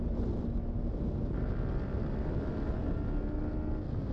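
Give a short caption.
Sport motorcycle riding at highway speed, its engine note slowly rising as it pulls, under heavy wind rush on the rider's microphone.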